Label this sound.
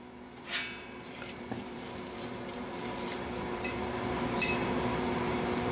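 MIG welder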